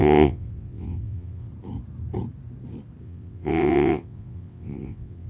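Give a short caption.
Tabby cat giving two short meows.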